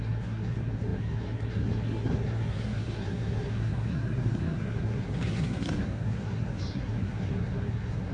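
A steady low motor hum, like an idling engine, with faint clicks and smacks from puppies eating out of a plastic bowl.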